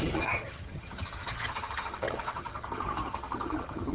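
Two guinea pigs scuffling in a cage as one lunges at the other in a dominance attack: a loud thump at the start, then steady rustling with a fast, fine rattle.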